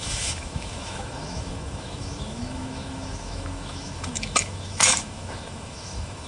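Hand tool working on a PVC pipe: a small click, then one sharp loud snap about four and a half seconds in. Birds chirp faintly in the background.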